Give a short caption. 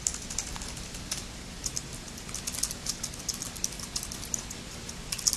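Computer keyboard typing faintly, the keystrokes coming in quick irregular bursts.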